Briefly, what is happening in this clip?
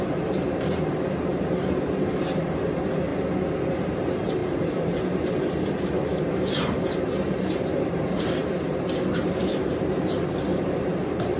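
A steady machine drone runs under light, irregular scraping clicks as a hand scraper works old peeling coating off the wall of a bathtub.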